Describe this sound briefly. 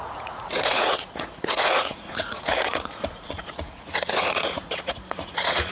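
Hand-working a carved wooden spoon.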